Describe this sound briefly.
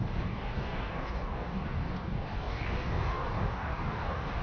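Steady road noise of a moving vehicle.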